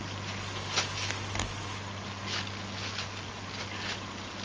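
White-tailed deer's hooves stepping through dry fallen oak leaves: irregular short crunches and rustles, the loudest about a second in. A faint steady low hum runs underneath.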